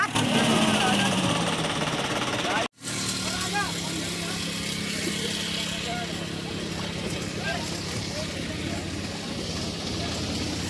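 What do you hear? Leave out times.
Tractor diesel engines running steadily, heard with rushing water from a tractor standing in a river.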